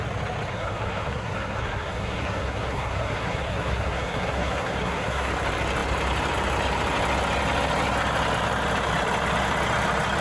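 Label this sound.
truck engine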